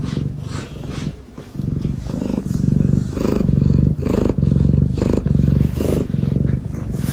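Domestic cat purring steadily, the low rumble swelling and easing with each breath in and out.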